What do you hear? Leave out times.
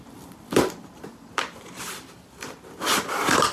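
Cardboard mailer box being pulled open by hand.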